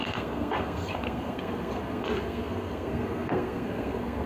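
Light, scattered clicks of metal side cutters shifting against a die-cast toy car's wheel axle, with one sharper click about three and a half seconds in, over faint room hiss.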